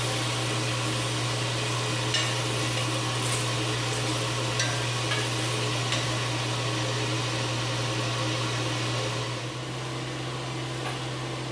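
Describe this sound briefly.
Teriyaki sauce and chicken sizzling in a cast iron skillet.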